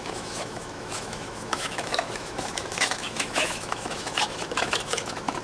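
Cardboard perfume box being handled and opened: irregular crinkles, taps and clicks of the card flap and paper insert, loudest near the end.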